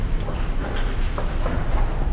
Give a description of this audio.
sounds of ”silentio! spaces: wooden floor, chairs, desks, pencils, books, papers, steps, automatic door ...